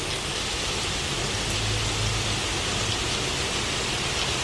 Kapelstraat, Rotterdam, Netherlands - Thunderstorm
Thunderstorm and rain. Recorded with a Dodotronic parabolic stereo.
Zuid-Holland, Nederland